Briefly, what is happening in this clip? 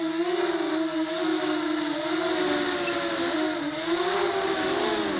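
Four DYS BE1806-2300KV brushless motors spinning 5-inch KingKong 5040 bullnose props on a ZMR250 racing quadcopter, whining loudly in flight. The pitch rises and falls constantly with the throttle.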